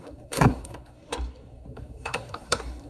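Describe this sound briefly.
A glass patio door being opened: a sharp click of the latch.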